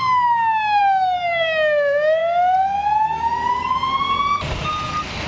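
Ambulance siren wailing in one slow cycle, falling in pitch for about two seconds and then rising again. It cuts off suddenly near the end, where street noise with a few short beeps takes over.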